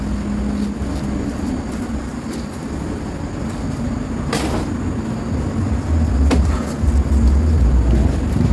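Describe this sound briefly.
A steady low engine rumble.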